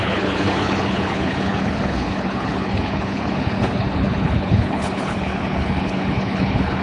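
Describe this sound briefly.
Heavy-haul truck traffic.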